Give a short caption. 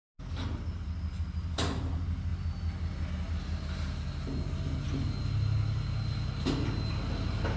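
Ford Super Duty pickup's engine running with a steady low drone while it maneuvers a loaded car trailer.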